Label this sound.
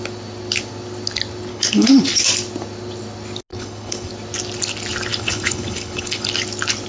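fork stirring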